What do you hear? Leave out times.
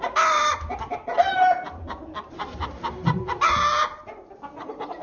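Chickens clucking and calling in the coop.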